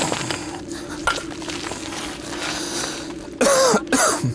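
A dogwood billet strikes the edge of a stone core once, a single sharp knock about a second in: hard-hammer-free percussion flaking, knocking a flake off. Near the end a person coughs twice, the loudest sound.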